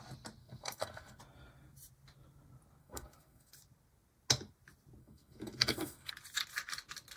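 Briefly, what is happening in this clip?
Hard plastic clicks and clatter from an HO-scale Tyco ALCO Century 430 model locomotive being handled and set down on its track.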